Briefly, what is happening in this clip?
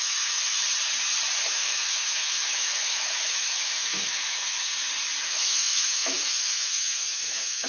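Fried onion and spice masala in a hot non-stick pan sizzling as a spoonful of soy sauce is poured in.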